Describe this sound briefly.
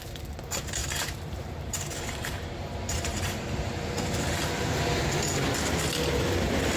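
Long-handled hoe scraping through gravel and sand, with irregular sharp clinks of the blade striking stones.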